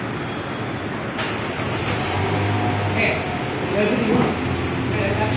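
Aftermarket electric tailgate struts on an MG ZS running as the power tailgate moves, a steady low motor hum lasting about a second and a half, after a short click about a second in. Steady traffic and workshop noise lies under it throughout.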